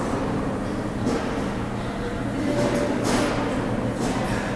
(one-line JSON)
{"title": "Zürich West, Schweiz - Toni-Areal, Foyer", "date": "2014-12-31 11:00:00", "description": "Toni-Areal, Foyer, Zürich West", "latitude": "47.39", "longitude": "8.51", "altitude": "408", "timezone": "Europe/Zurich"}